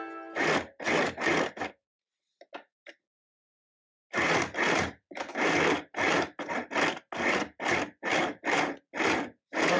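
Compact electric sewing machine stitching slowly through a fabric strip, each stitch heard separately at about three a second. It stops about one and a half seconds in, then starts again for most of the rest.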